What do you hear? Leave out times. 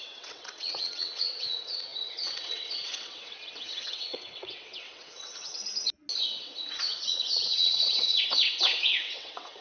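Small birds chirping and singing, with quick high trills.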